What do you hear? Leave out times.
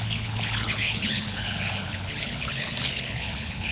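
Outdoor water sounds, trickling and splashing, with scattered sharp clicks and short bird chirps.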